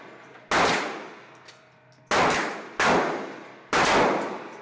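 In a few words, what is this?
gunshot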